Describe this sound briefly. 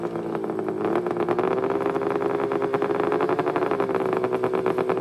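A race snowmobile engine holds a steady fast idle while the sled is staged at the drag start line. Its pitch dips and recovers slightly a few times.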